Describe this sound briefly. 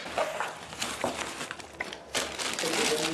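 A plastic bag crinkling and rustling as it is handled, with irregular sharp crackles.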